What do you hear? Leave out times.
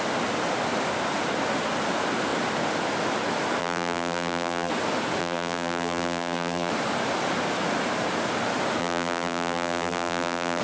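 Whitewater river rapids pouring over rocks.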